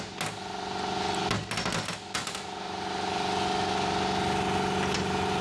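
Metal engine parts clicking and clanking as they are handled and lifted off, several sharp knocks in the first two and a half seconds, over a steady machine hum of several even tones that swells gradually louder through the middle.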